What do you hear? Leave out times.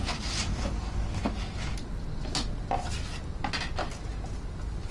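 Book cover boards, paper squares and metal bulldog clips being handled: short rustles and slides of paper, with scattered light clicks and taps.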